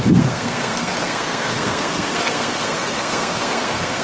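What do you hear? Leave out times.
Steady rain falling, an even hiss with no break.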